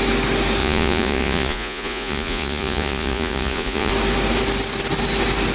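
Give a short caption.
Robotic MIG welding arcs crackling steadily as two torches weld a steel frame, over a steady hum, breaking off briefly a few times between welds.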